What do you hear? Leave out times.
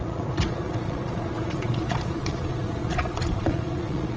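Water bubbling in a pot as chicken pieces parboil.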